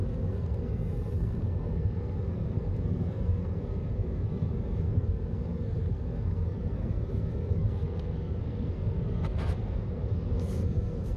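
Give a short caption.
Steady low rumble of a car driving at speed, heard from inside the cabin: tyre and road noise with the engine underneath.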